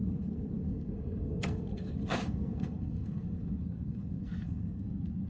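A round-point shovel cut into sandy soil three times, each a short scraping crunch, over a steady low rumble.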